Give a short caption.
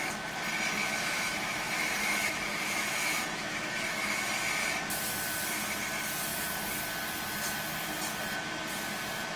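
Small wood lathe running with a steady motor whine while a hand turning chisel scrapes and cuts the spinning wooden disc, a rasping hiss that comes and goes with the cuts.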